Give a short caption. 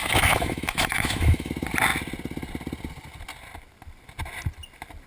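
Dirt-bike engine idling steadily.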